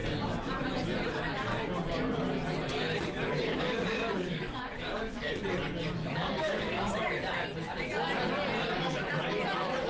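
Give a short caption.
Many people talking at once in pairs and small groups: a room full of overlapping conversations, with no single voice standing out.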